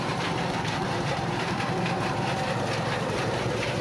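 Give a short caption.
Coconut-husk shredding machine for making cocofiber and cocopeat, running steadily. Its small gasoline engine drives the grinder while husk is being shredded.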